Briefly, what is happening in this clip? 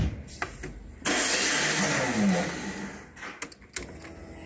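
Renault Kangoo engine being started.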